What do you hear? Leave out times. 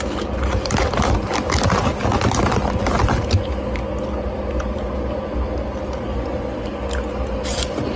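Crunching and chewing of puffed corn snacks eaten close to the microphone, with the plastic snack bag crinkling.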